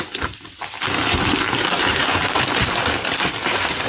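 Plastic vacuum-sealer bag crinkling and rustling as it is handled, an irregular crackle that grows busier about a second in.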